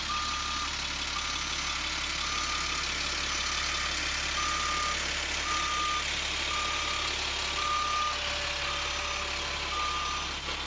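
School bus stopped with its door open, its engine idling under a warning beeper that sounds about once a second, each beep about half a second long.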